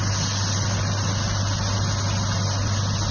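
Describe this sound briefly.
Doosan mini excavator's diesel engine running steadily with its hydraulic flail mower head spinning as it cuts tall reeds and grass: a constant low hum under a hissing rush that swells several times as the head works into the reeds.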